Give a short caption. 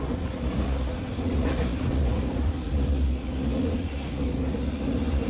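Stadler GTW 2/6 diesel multiple unit under way, heard from the driver's cab: a steady diesel drone over the low rumble of the wheels on the rails.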